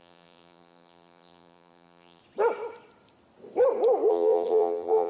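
A dog barks once, then gives a quick run of about seven yelping barks lasting under two seconds.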